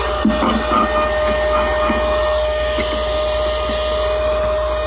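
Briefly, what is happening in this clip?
Compact handheld electric air duster running at full speed, a steady high motor whine with a rushing air sound.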